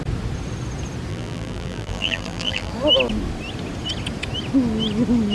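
Domestic duck calling while carried: a short call about two and a half seconds in and a longer, wavering call near the end. Repeated short, high chirps run from about one and a half seconds in.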